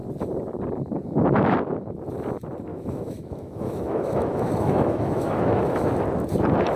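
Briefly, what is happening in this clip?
Wind buffeting the microphone: a loud, steady low rumble.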